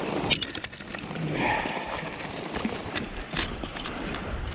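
Someone wading through flooded tag alder brush: branches rustling and twigs snapping in irregular sharp cracks, with water moving around the legs.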